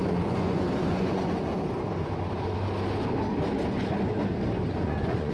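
Vintage Milan-built Peter Witt streetcar running on its rails: a steady rumble and clatter of steel wheels on track, with a low motor hum that fades after a couple of seconds.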